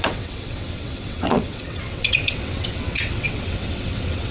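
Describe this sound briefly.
Scattered metallic clicks and clinks of a socket wrench and extension, singly and in pairs, as a stubborn, crud-seized spark plug is slowly worked loose. A steady low hum runs underneath.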